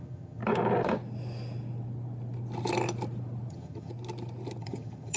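Small plastic makeup containers and tools being handled and set down: short clicks and rattles, the sharpest about half a second in and another cluster about two and a half seconds in, over a steady low electrical hum.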